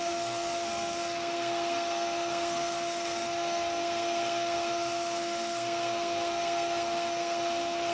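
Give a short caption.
Grizzly benchtop belt sander running with a steady motor hum while a steel kitchen knife blade is ground on the abrasive belt.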